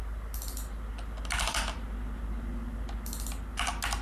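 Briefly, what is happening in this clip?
Typing on a computer keyboard: irregular runs of quick keystrokes with short pauses between them, over a steady low hum.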